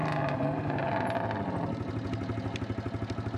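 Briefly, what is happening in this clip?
Off-road 4x4's engine revved hard again and again, its pitch swelling up and falling back several times as the vehicle works across a muddy slope.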